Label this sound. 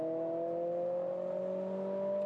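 car engine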